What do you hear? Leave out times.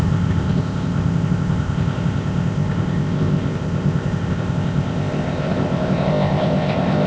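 Heritage diesel locomotive working past with its train.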